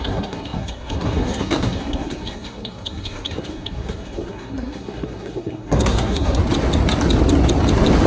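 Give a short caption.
Flock of pigeons on a concrete floor, first with light ticking of pecking.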